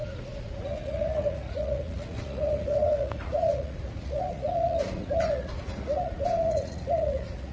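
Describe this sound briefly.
Pigeon cooing.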